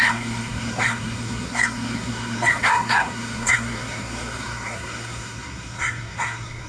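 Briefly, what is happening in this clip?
A dog barking.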